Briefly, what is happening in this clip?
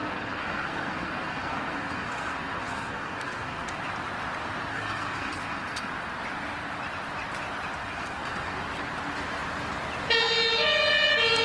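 Road traffic noise.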